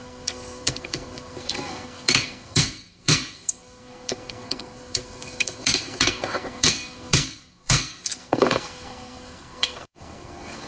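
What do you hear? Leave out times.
Sharp knocks in irregular clusters, several strokes at a time with short pauses between: a hammer striking a hand impact driver to run down and tighten the crankcase screws.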